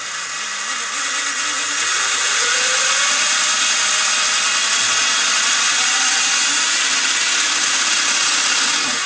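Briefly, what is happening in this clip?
Model locomotive's small electric motor and gearing running on a bench power supply, a rough buzzing whine.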